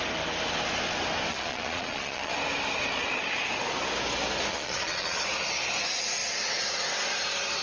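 Diesel engine of a heavy fuel tanker truck running on the road, with a steady hiss of tyres on wet pavement. The low engine sound weakens about three seconds in.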